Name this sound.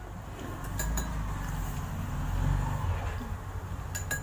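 spoon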